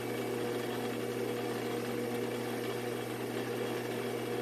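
Metal lathe running steadily with an even hum while its tool takes a facing cut across the end of the spinning bar stock.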